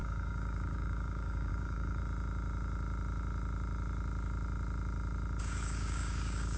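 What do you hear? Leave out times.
Small airbrush compressor running with a steady hum.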